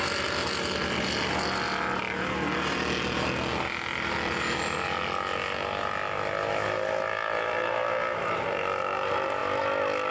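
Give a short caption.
Classic racing motorcycle engines running on the circuit, several overlapping. The engine notes rise and fall in pitch as the bikes pass and work through the bends.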